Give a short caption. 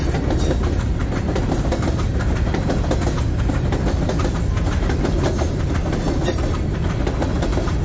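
Freight train's boxcars and covered hoppers rolling past close by.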